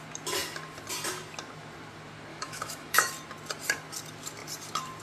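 Steel ladle clinking and scraping against a small stainless-steel bowl as custard powder is stirred into water to dissolve the lumps, in irregular strokes with one sharper clink a little past the middle. A steady low hum runs underneath.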